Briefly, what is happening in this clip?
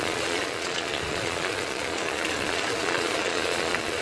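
Heavy rain falling steadily: a dense, even hiss.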